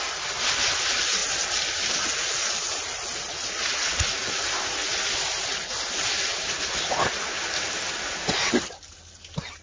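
Water spraying from a pistol-grip hose nozzle onto a salmon to rinse it, a steady spattering hiss. It starts abruptly and cuts off suddenly about eight and a half seconds in.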